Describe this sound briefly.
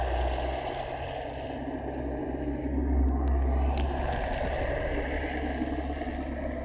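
Muffled underwater rumble and rush of water picked up by a GoPro in its waterproof housing, submerged with bubbles streaming past just after a high dive's plunge.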